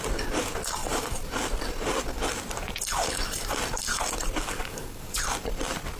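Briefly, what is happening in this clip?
Close-miked biting and chewing of a powder-coated block of ice.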